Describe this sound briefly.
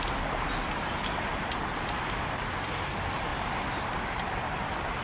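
Steady outdoor street background noise.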